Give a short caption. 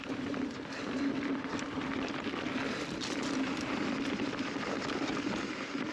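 Kona Process X mountain bike riding fast down a rough trail: tyres rolling over rocks and roots, with a constant clatter of small knocks and rattles and a steady low hum underneath.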